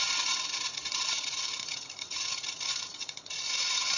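Dry whole masoor lentils pouring from a plate into a small stainless steel pot: a continuous hissing rattle of grains pattering onto the metal, easing off briefly about three seconds in.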